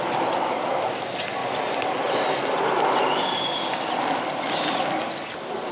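Outdoor ambience: a steady rushing background with scattered short bird calls, a few quick high chirps and a brief whistle about three seconds in.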